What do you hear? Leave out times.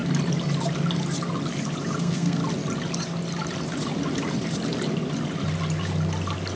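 Small garden bird fountain bubbling and trickling.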